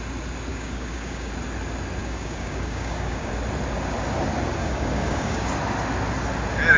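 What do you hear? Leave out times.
Steady low rumble of vehicle noise.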